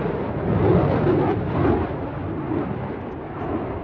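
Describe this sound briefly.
F-22 Raptor's twin Pratt & Whitney F119 turbofans passing overhead.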